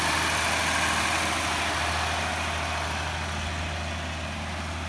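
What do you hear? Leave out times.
John Deere 4010's six-cylinder diesel engine running steadily at idle.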